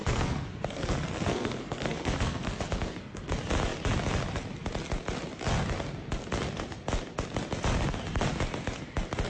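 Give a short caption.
Mascletà firecrackers going off in a dense, unbroken barrage of rapid bangs, like a continuous machine-gun rattle, very loud throughout.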